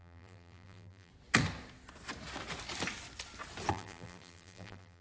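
A sharp snap about one and a half seconds in as snips cut through a cable tie. It is followed by a couple of seconds of plastic wrap and cardboard packaging rustling, with small knocks, as the wrapped wheel is pulled free of the box.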